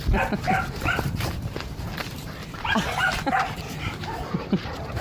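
Two dogs play-barking and yipping in several short bursts while wrestling, with a low scuffling thump on the dirt near the start.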